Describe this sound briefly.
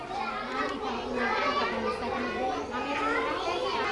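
Many young children chattering and calling out at once in a large hall, their high voices overlapping.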